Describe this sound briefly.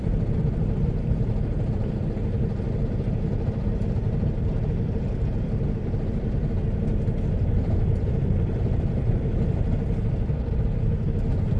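Steady rumble of a semi-truck's diesel engine and road noise, heard inside the cab as the truck crawls through slow traffic on a wet highway.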